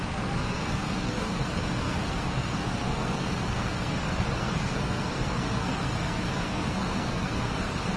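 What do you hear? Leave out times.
Steady room tone: an even hiss with a low hum underneath and no distinct events.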